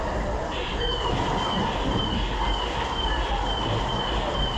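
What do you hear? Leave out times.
Flooded Mine ride boat moving along its channel with a steady low rumble.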